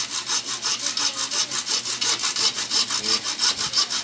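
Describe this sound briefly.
Hand hacksaw cutting through a thin wooden spacer strip, rapid even back-and-forth strokes.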